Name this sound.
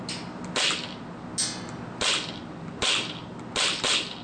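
airsoft gun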